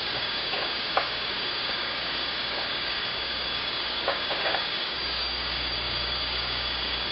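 Steady background hum and hiss with a few small, sharp clicks: one about a second in and a short cluster near the middle. The clicks come from female header strips being pushed into a printed circuit board by hand.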